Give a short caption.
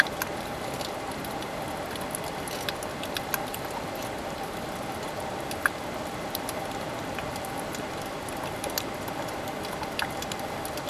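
Underwater reef ambience.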